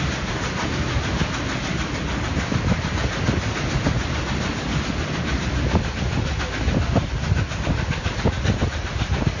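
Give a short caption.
Steam-hauled passenger train (locomotives 5917 and 3642) running, heard from an open carriage window: steady wheel-and-rail rumble with clickety-clack over rail joints and points, and some steam hiss.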